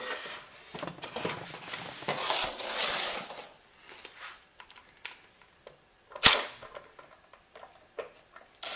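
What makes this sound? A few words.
impact driver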